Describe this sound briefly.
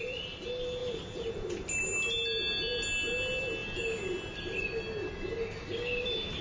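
Soft chiming ambience of wind chimes tinkling over a gentle repeating low tone, with bird-like chirps.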